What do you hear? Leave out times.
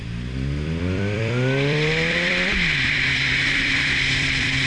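Motorcycle engine accelerating.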